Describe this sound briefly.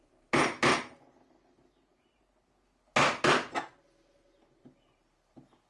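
Wood chisel being struck to chop into an ash axe handle.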